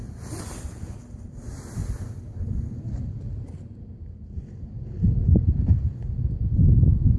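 Wind buffeting the microphone. Low, irregular thudding grows louder over the last few seconds: the hoofbeats of a cantering horse on arena sand coming closer.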